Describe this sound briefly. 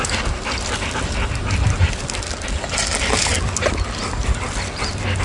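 Golden retrievers panting close up, with rubbing and handling noise as a dog's fur brushes against the phone, and small scattered clicks.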